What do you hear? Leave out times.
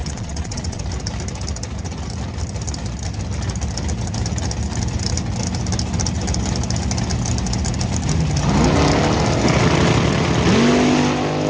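Drag-racing car engines running loud and rough.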